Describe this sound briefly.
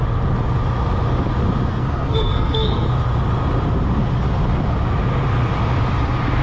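Steady road noise of a motorcycle riding through town traffic: engine and wind rushing without a break.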